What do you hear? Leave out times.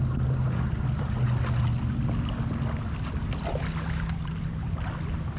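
Small waves lapping and splashing right at a microphone floating at the water's surface.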